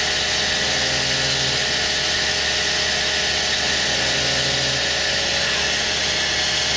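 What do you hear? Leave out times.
CNC lathe milling a turned part with a spinning live tool: a steady machining whine and hiss.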